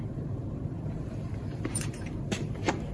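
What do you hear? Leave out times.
Scattered small clicks and rattles of hands handling an electric scooter's brake lever and its spiral-wrapped brake cable, over a steady low background hum.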